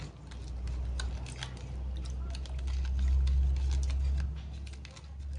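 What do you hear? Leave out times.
Metal spoon stirring a thin marinade in a small plastic bowl, a busy run of light clicks and scrapes against the bowl.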